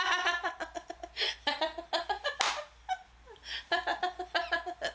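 Women laughing together, with snatches of talk in between.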